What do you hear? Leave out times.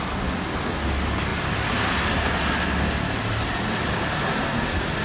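Steady city street background: a low traffic rumble under a hiss.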